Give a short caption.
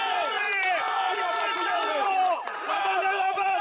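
Shouting at a football match.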